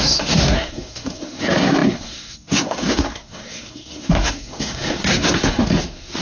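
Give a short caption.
Irregular rubbing, scuffing and knocks: handling noise from a hand and a handheld camera moving over the plastic shroud of a portable air compressor. The compressor is not running; there is no steady motor sound.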